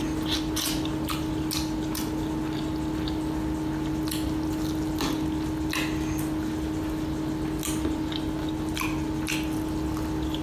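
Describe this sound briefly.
Close-up eating sounds: chewing and lip smacking on chicken and rice eaten by hand, many short irregular wet clicks. A steady low hum runs underneath.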